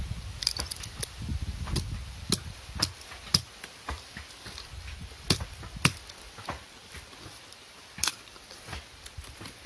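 Machete blade chopping and shaving a wooden stick: irregular sharp chops, a handful of louder strikes scattered among quieter taps and scrapes.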